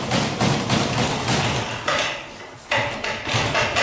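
Boxing gloves smacking against padded focus mitts in quick combinations of punches, with a short pause a little past halfway before the punches resume.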